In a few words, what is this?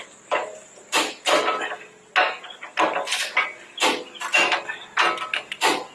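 power tool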